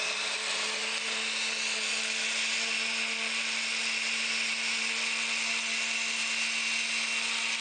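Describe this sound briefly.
Oster countertop blender running on its liquefy setting, blending ice cream and milk.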